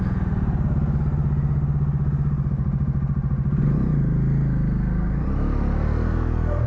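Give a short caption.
Bajaj Dominar 250's single-cylinder engine running while the bike is ridden.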